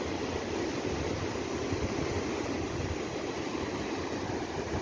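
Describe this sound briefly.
Waves breaking on a sandy beach, with wind rumbling on a phone's microphone.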